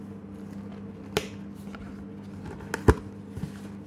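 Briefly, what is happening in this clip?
Hands handling a cardboard card sleeve and booster pack: faint rustling and sliding.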